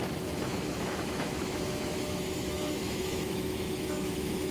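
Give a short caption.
CNC router spindle running with a steady whine while its small end mill cuts a 3D relief into a wooden block.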